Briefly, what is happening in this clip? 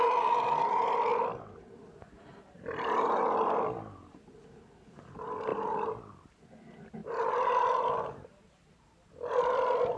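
Elephant calf calling over and over.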